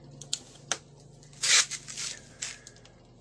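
Handling noise at an egg incubator: scattered sharp clicks and scrapes, with one short, loud rustle a little under two seconds in, over a steady low hum.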